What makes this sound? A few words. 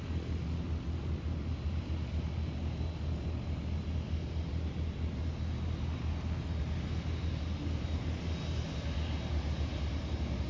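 jet airliner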